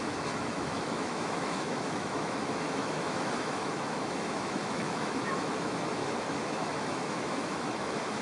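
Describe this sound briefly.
Whitewater rapids rushing steadily.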